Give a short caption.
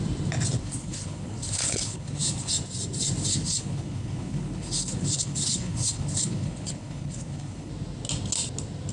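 Scattered small clicks and taps of laptop parts being handled and fitted into the plastic bottom case: the motherboard with its heat-pipe heatsink and the battery being set in place, over a steady low hum.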